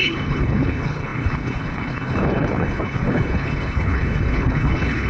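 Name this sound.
traffic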